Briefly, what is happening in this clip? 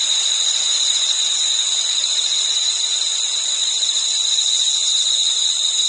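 Chorus of autumn insects, crickets among them, trilling steadily at several high pitches.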